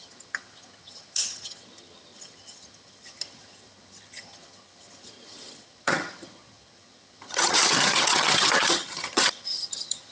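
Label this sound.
plastic packaging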